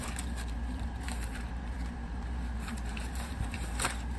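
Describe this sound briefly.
Packaging being handled by hand: scattered crinkles and small clicks.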